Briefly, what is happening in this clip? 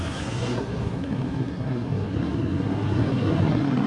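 Motorcycles and a car riding past in procession, engine noise swelling and fading as each goes by.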